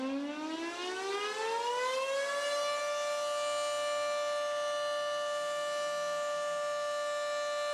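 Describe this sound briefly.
Federal Signal 3T22A dual-tone outdoor warning siren on an alert (steady) blast.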